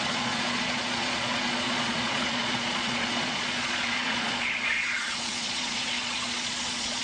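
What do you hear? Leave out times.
Induction hardening of a gear: a steady hiss.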